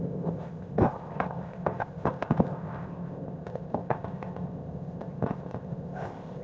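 Skateboard clattering on asphalt as it settles after a bail: a scatter of sharp wooden knocks over the first few seconds, then a couple more, over a low outdoor background.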